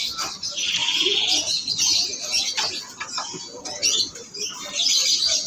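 Cage birds chirping, with a rapid buzzing trill about a second in and a cluster of high chirps around five seconds.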